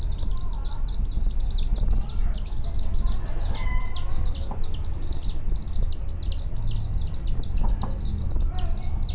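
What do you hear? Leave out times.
Chicks peeping continuously.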